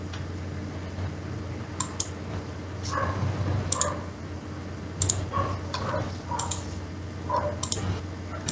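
About a dozen sharp, irregularly spaced clicks over a faint steady low hum.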